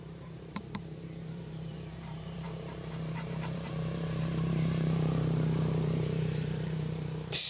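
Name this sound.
engine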